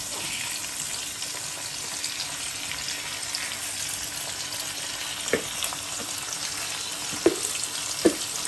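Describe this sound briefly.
Onions and tomatoes sizzling in oil in a granite-coated wok, with a wooden spatula stirring and knocking against the pan.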